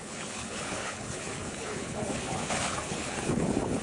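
Fire hose nozzle spraying water in a steady rushing hiss onto a burning car, growing louder toward the end.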